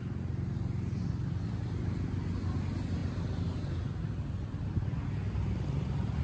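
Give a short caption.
Kubota L1-33 tractor's diesel engine idling steadily.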